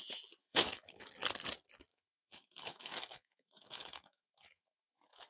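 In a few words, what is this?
chip bag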